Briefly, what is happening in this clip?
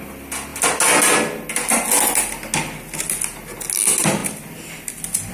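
Hands handling a countertop electric oven.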